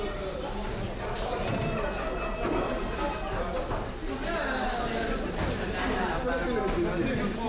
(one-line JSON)
{"title": "paris, noisiel, indoor food market", "description": "indoor food market in the evening\ninternational city scapes - social ambiences and topographic field recordings", "latitude": "48.84", "longitude": "2.61", "altitude": "96", "timezone": "Europe/Berlin"}